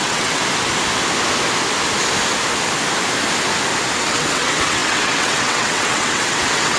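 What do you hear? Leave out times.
Güzeldere waterfall rushing steadily, heard close by from the footpath.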